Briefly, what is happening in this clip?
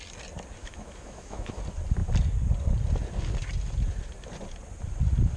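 Footsteps on dry sandy ground and brushing past dry scrub, irregular and uneven.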